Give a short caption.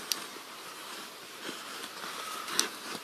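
Victorinox Trailmaster knife blade shaving a thin spruce twig.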